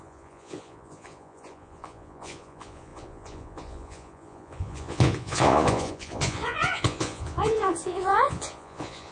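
A football struck hard with a sharp thud about halfway through, followed by further knocks as it reaches the goal. High, wavering cries follow a second or two later.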